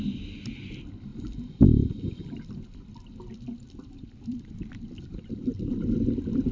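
Scuba breathing heard underwater through a camera housing: a regulator hiss on an inhale near the start, then the low bubbling rumble of exhaled bubbles building again near the end. A single sharp knock about one and a half seconds in is the loudest moment.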